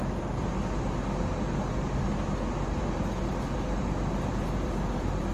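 Steady cabin noise of an airliner in flight, heard from inside the cabin: an even rush of engine and airflow noise with a faint steady hum running through it.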